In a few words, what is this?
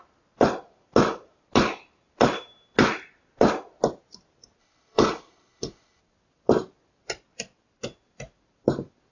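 hammer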